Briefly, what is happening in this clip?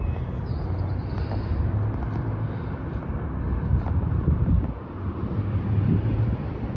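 Wind buffeting the phone microphone outdoors as an uneven low rumble.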